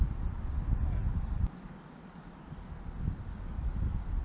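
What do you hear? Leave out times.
Wind buffeting the microphone in a low rumble that comes and goes in long gusts, with a few sharp clicks in between.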